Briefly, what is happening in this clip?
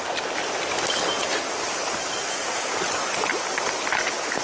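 Mountain stream water running steadily.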